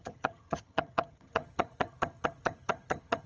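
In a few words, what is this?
knife chopping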